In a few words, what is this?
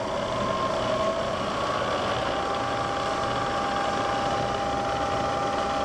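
milling machine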